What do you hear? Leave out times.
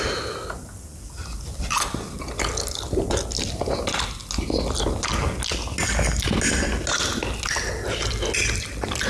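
Close-miked chewing and biting of Maggi noodles and crisp fried samosa pastry, with crunches and many sharp clicks.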